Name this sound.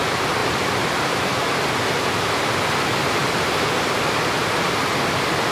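rain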